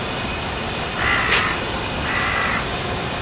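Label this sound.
crow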